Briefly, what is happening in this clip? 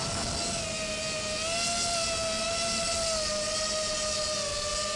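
5-inch FPV quadcopter's brushless motors whining at a steady pitch that drifts slightly up and down with throttle, over a low rushing rumble.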